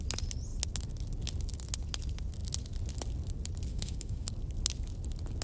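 Outdoor ambience: a steady low rumble with many irregular sharp clicks and crackles, and one brief high rising chirp about half a second in.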